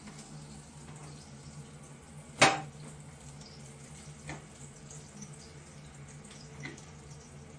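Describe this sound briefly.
Kitchen sounds: pots, pans and dishes clink and clatter a few times.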